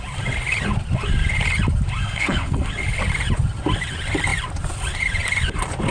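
Spinning reel being cranked steadily to wind in line with a small fish on, each turn of the handle giving a squeaky whir that swells about once a second, over a low rumble of wind and boat.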